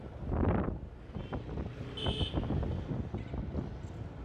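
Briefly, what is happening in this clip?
Wind buffeting the microphone over vehicle and road noise from moving through traffic, in uneven gusts with knocks and bumps.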